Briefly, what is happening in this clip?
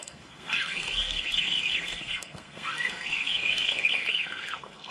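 Spinning reel (Shimano Nasci 4000) cranked in short spurts while a hooked schoolie striped bass is played in, its gear whine wavering up and down with each turn of the handle, with a few sharp clicks and knocks between spurts.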